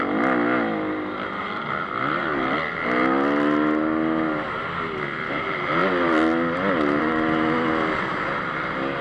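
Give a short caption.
Honda CRF 250 single-cylinder four-stroke motocross engine heard from onboard, revving up and down again and again as the rider accelerates out of corners and shifts. A few sharp clicks cut in over the engine.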